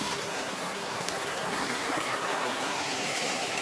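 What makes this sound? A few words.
water wheel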